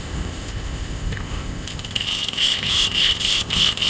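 Low, steady rumble of a boat at sea, with a fast, high-pitched ticking whine joining about two seconds in.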